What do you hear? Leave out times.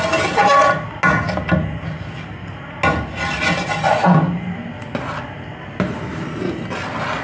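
A metal spoon scraping and knocking around a large metal cooking pot as it stirs grated carrots in milk that is thickening into khoya, in repeated, irregular strokes.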